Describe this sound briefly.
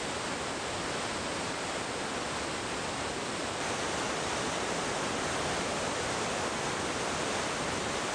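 Waterfall rushing steadily, an even roar of falling water.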